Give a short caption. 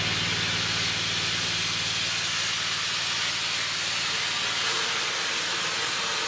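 Steam locomotive, the BR Standard 4 tank engine 80078, gives a short whistle blast.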